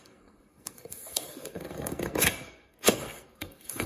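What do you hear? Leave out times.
Cardboard boxes being handled and opened: flaps scraping and rustling.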